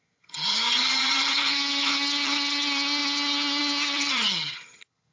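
Small electric motor of a battery-powered toy washing machine spinning up with a quickly rising whine, running steadily for about four seconds, then winding down in pitch and stopping.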